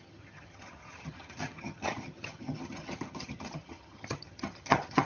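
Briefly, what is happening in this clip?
A knife cutting into a crisp baked pastry pie crust: a run of faint, irregular crunches and clicks.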